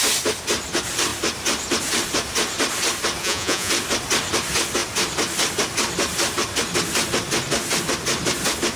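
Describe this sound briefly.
Steam locomotive running, heard close to its cylinders: a rapid, even chuff of exhaust beats mixed with steam hissing.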